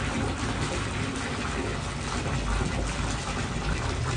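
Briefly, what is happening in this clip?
Bathtub filling from the tap: water pouring into the partly filled tub and churning the surface in a steady rush.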